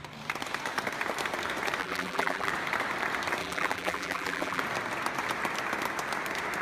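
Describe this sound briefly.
Audience applauding.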